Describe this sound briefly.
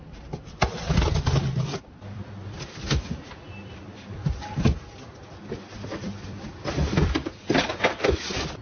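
Unpacking a boxed ride-on toy car: irregular knocks, scrapes and rustles as the cardboard box and hard plastic parts and tyres are moved and set down on a tiled floor.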